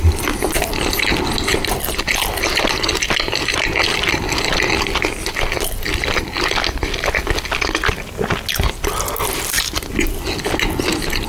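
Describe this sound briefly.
Close-miked chewing and biting of pizza, with the crust crunching and crackling in many quick small clicks.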